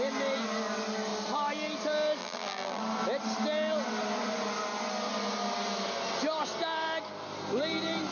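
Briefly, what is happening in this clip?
Several two-stroke racing kart engines revving hard and easing off through the corners, their pitch sweeping up and down again and again as the karts pass.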